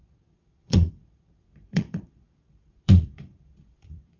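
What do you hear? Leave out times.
Small metal parts of a DeWalt impact driver's bit holder clicking and scraping as a steel pick works a ring onto the quick-release collar.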